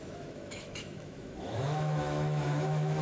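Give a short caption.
Plov ingredients sizzling and simmering in a cast-iron kazan.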